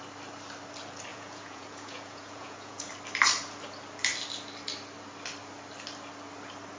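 A young macaque cracking and peeling longan shells with its teeth and fingers: a handful of short, sharp crackles and clicks, the loudest about three seconds in, over a faint steady hum.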